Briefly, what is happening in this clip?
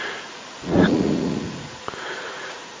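Heavy breathing.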